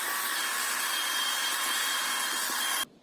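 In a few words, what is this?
vacuum cleaner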